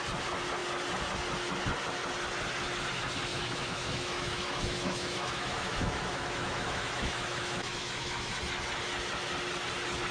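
Twin-hose high-velocity pet force dryer blowing steadily, a continuous rush of air over a constant motor hum, as it dries a freshly bathed dog's thick double coat.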